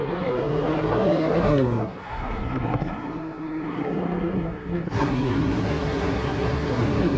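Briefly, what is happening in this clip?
Mercedes-AMG SLS's 6.3-litre naturally aspirated V8 on the move through a QuickSilver sport exhaust with the rear silencer section removed. It accelerates and eases off in several spells, its pitch climbing and dropping, and the sound shifts between the cabin and outside the car.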